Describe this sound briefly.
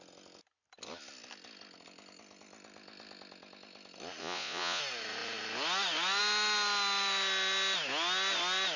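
Two-stroke chainsaw running at full throttle, its engine pitch dipping and recovering over and over as the chain bites into wood.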